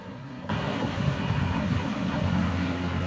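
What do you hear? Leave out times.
Passenger hovercraft with twin ducted propellers running across the water: a loud, steady low drone from its engines and propellers over a broad rushing noise.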